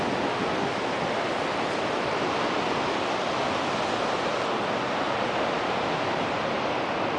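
Horseshoe Falls at Niagara Falls: a steady, unbroken rush of falling water heard close to the brink.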